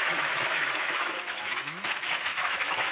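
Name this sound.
ice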